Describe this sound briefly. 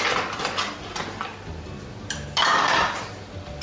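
Frozen strawberries rattling and clattering against a plastic measuring scoop as they are dug out of a plastic bag, with bag rustle.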